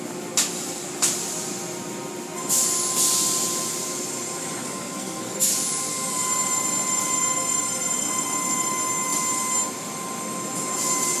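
Automatic tunnel car wash running: machinery whining steadily under a wash of spraying water, with short surges of hiss a few times.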